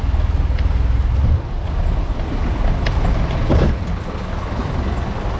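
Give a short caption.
Low steady rumble of a small box truck's engine running close by as it is passed, over general street noise.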